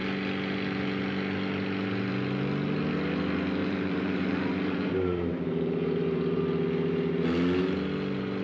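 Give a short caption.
Two Mahindra four-cylinder diesel tractors, a 585 DI and a 575 DI, running hard as they pull against each other in a tug-of-war.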